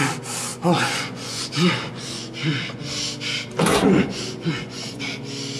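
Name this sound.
human gasping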